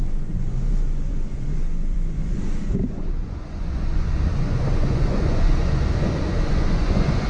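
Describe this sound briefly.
Hummer H2 driving a bumpy dirt trail, heard from a camera mounted outside on the body: a loud, steady low rumble of wind buffeting the microphone over the engine's drone.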